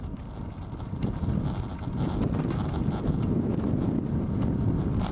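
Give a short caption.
Wind buffeting and road rumble picked up by a handlebar-mounted GoPro Hero 2 on a moving bicycle.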